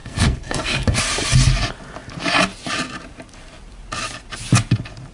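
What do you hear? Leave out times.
Wooden cabinet panels being fitted together onto dowels and furniture-connector bolts: irregular knocks, wood-on-wood rubbing and scraping as a panel is pushed down and shifted into place.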